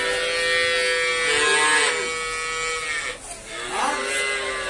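Young calves bawling: one long, high-pitched call of about three seconds, then a shorter call about four seconds in.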